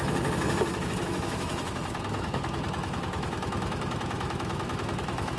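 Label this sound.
diesel engine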